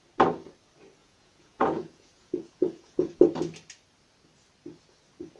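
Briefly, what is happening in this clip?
Dry-erase marker writing on a whiteboard: a series of short strokes and taps.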